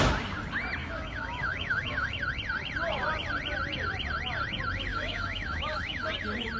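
A single sharp knock, then about a second later a car alarm starts, its tone sweeping rapidly up and down, about four sweeps a second.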